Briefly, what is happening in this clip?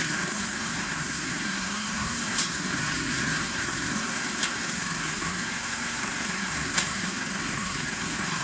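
Komatsu PC01 micro excavator's small engine running steadily while its boom and bucket are worked.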